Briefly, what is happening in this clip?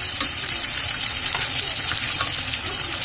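Ribeye steak sizzling as it sears in hot oil in a frying pan: a steady crackling hiss with occasional small clicks.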